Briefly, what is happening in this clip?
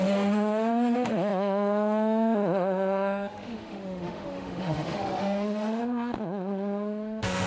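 Rally cars at speed on tarmac, one after another, engines revving hard. The pitch climbs and drops again and again through gearshifts, with some tyre squeal.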